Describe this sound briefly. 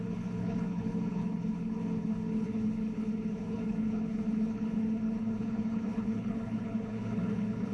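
MasterCraft NXT wake boat's inboard engine running steadily at surf speed, with a constant drone and the churning wash of its wake.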